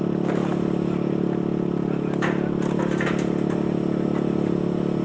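Steady low hum of a running motor, with a few short faint sounds about halfway through.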